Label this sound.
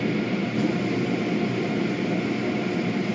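car wash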